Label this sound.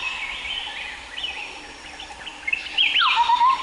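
partridge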